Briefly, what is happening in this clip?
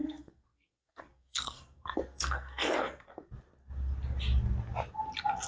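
Close-miked chewing and biting of boiled pork and rice eaten by hand, with wet mouth clicks and smacks.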